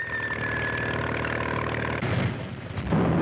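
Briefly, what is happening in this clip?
A motor launch's engine drones steadily at full speed while artillery shells whistle down and burst around it. There are several explosions, with a falling whistle before some of them.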